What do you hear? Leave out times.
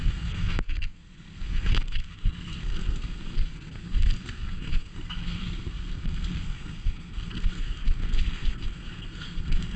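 Mountain bike running fast down a dirt trail: steady tyre noise on the dirt with frequent sharp knocks and rattles as the bike hits bumps and rocks, over a low rumble of wind on the microphone.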